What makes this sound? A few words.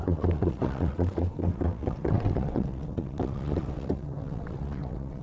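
boat engine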